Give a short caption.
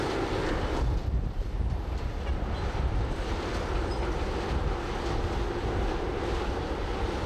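Heavy diesel engines of dump trucks and a crawler bulldozer running steadily, with rock and soil sliding out of a raised dump bed.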